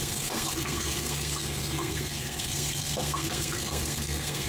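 Bathroom sink tap running steadily, with intermittent splashes as he rinses off after the first pass of a shave.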